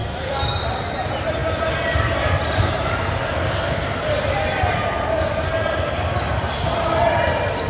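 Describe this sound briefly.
Basketball game on a hardwood court in a large, echoing gym: the ball bouncing, with players' and onlookers' voices throughout.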